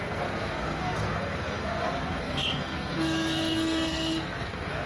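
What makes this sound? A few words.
traffic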